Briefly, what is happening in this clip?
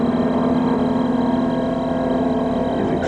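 Airship's engines and ducted propellers running with a steady, even drone as it lifts off.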